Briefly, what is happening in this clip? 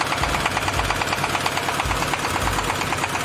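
Single-cylinder diesel engine of a walk-behind power tiller running steadily, with an even, rapid chugging beat.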